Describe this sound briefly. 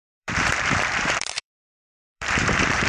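Audience applauding, a dense steady clapping.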